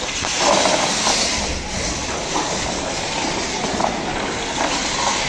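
Cattle feed trough being swept out with a long-handled broom: a steady scratchy scraping and rustling of leftover feed along the manger. A sharp knock comes about two-thirds of half a second in, and a few short squeaky tones come near the end.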